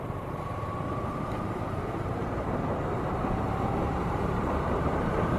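Motorcycle on the move: a steady engine rumble with wind rushing across the microphone, growing a little louder.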